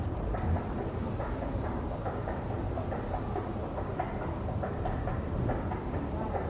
Stadtkern, Essen, Deutschland - essen, rathenaustrasse, moving staircase
At the entry of a local bank. the sound of a small moving staircase.
Am Eingang einer lokalen Bank Filiale. der Klang einer kleinen Rolltreppe.
Projekt - Stadtklang//: Hörorte - topographic field recordings and social ambiences
Essen, Germany, April 2014